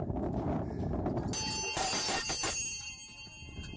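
Small metal summit bell struck about one and a half seconds in, clanging for about a second and then ringing on as it fades. Before it there is low rustling noise.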